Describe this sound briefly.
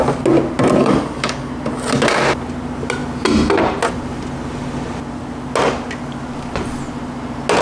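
Hand-cleaning plastic refrigerator door bins: wiping and rubbing, with many scattered knocks and clicks of plastic, over a steady low hum.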